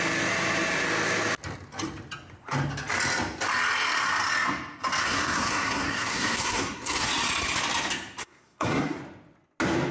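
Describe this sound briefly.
Handheld power tool working on the rusted steel of a Land Rover Series 1 chassis, run in bursts.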